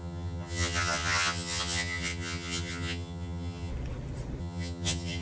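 Crinkling of a paper lottery ticket handled in the hands: a dense run of crackling for about two seconds, followed by a few faint rustles.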